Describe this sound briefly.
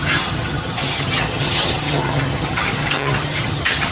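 Someone rummaging through a drawer full of papers: scattered knocks, clicks and paper rustling as papers and objects are handled and moved about.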